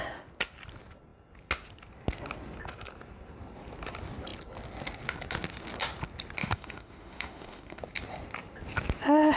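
A small wrapped cosmetics box being unwrapped and handled by hand: crinkling and tearing of its wrapping with scattered sharp clicks and ticks. A brief hummed vocal sound near the end.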